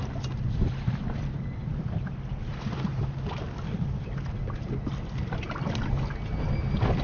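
Wind buffeting the microphone aboard a small fishing boat, over a steady low rumble, with a few light knocks.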